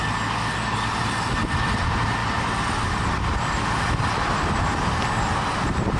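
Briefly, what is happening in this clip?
John Deere 750 compact tractor's three-cylinder diesel running steadily at mowing throttle, about 2,300 rpm, with its 5-foot finishing mower driven off the PTO at 540 rpm.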